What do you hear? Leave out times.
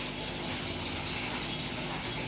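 Aquarium water bubbling and rushing steadily from an air stone and the filter's water return, with a steady low hum beneath.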